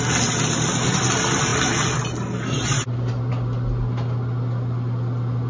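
Bathroom sink faucet running, water pouring into the basin, cutting off suddenly about two and a half seconds in. A steady low hum continues underneath throughout.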